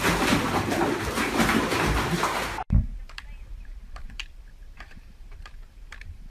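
Water sloshing and splashing loudly as a German shepherd moves about in a foamy bathtub. It cuts off abruptly about two and a half seconds in, and a much quieter stretch follows with scattered light clicks of footsteps on a wooden dock and a low rumble.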